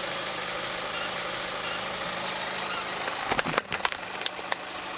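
Car engine idling steadily; about three and a half seconds in, a run of sharp crackling crunches as the tyre rolls onto and crushes a plush toy dog on gritty concrete.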